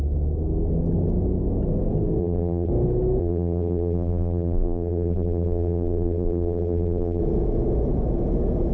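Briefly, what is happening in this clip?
Mazda MX-5 RF's inline-four engine and tyre noise heard from inside the car while driving, the engine note climbing in pitch several times as it pulls through the gears.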